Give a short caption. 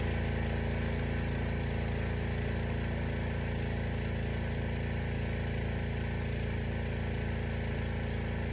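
Harbor Freight water pump's small engine running steadily while it pumps water out to the spray hose.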